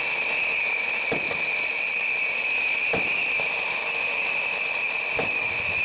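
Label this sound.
fireworks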